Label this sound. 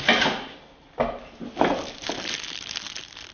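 plastic wrapping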